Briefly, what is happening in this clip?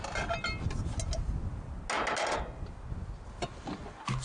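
Camp kitchen gear being handled at the back of a Jeep: knocks and rattles of a slide-out kitchen drawer, a folding propane camp stove and a cast iron skillet, with a couple of short ringing metal clinks.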